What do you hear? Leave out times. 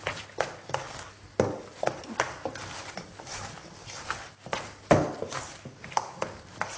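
Hands working a very wet, sticky bread dough in a stainless steel bowl.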